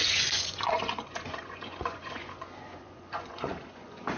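Kitchen tap running, shut off under a second in, followed by a few light knocks and clicks at the counter.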